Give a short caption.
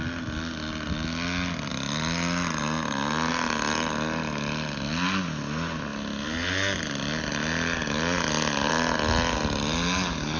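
Gasoline engine (GP-123) of a 103-inch-span RC aerobatic airplane in flight, its pitch rising and falling over and over as the throttle is worked through 3D manoeuvres and hovering.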